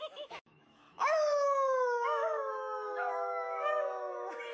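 A dog howling together with people howling along: one long howl that starts about a second in and slowly falls in pitch, joined by a second howling voice about a second later.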